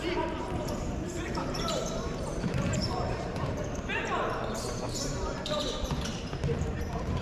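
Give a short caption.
Futsal game in an echoing sports hall: repeated knocks of the ball being kicked and bouncing on the hard court, mixed with indistinct shouts from players and chatter from spectators.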